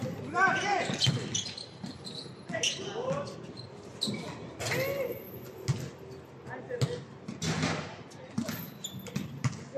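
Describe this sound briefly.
Basketball bouncing repeatedly on a hard court, with players' voices calling out throughout.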